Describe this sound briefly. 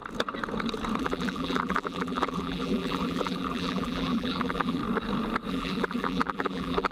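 Mountain bike ridden at race pace over a dirt and grass forest trail, heard from a camera mounted on the bike itself: steady rolling noise of the knobby tyres with many small clicks and rattles from the bike over the rough ground.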